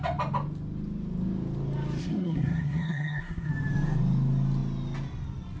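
Rooster crowing: a few short calls just after the start, then a longer held crow about two and a half seconds in. Underneath is a low engine drone that swells around three and a half to four and a half seconds in.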